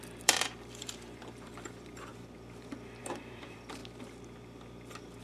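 Small, sparse clicks and light taps from gloved hands handling a plastic projector lamp connector and a metal screwdriver, the sharpest click a little under half a second in, then fainter ticks every second or so over a low steady hum.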